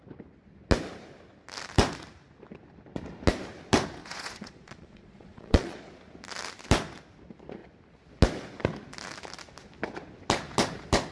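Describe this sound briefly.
Raccoon 'Bang Bros' 500-gram consumer fireworks cake firing shot after shot.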